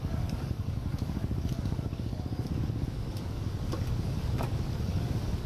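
A steady, loud low rumble with a few sharp, light clicks of steel scissors and tongs cutting fried chicken.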